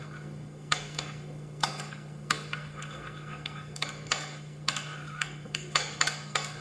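A utensil clinking and knocking against a dish as a thick chili bean sauce mixture is stirred. The clicks come unevenly, about two a second, over a low steady hum.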